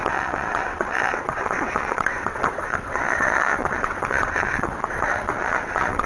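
Horse's hooves at a walk on a wet track: a steady run of sharp clip-clop footfalls, about three to four a second.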